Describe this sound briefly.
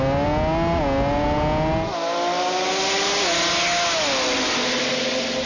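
Rotary-engined drag car accelerating hard at full throttle.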